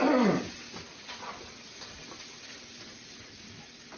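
Sausage frying in a skillet: a steady sizzle. A brief loud noise at the very start stands out above it.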